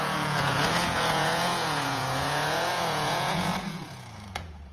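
Off-road buggy engine revving hard on a steep hill climb, its pitch rising and falling as the throttle works. The sound falls away sharply about four seconds in.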